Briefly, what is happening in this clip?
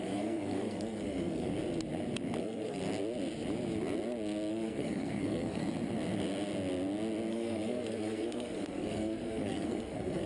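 Motocross bike engine at racing speed, revving hard with its pitch repeatedly climbing and dropping as the throttle is worked on and off, heard close up from on the bike itself.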